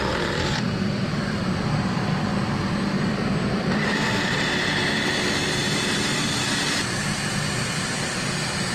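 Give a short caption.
A cordless drill boring through a boat's dash panel, in several short cut-together pieces.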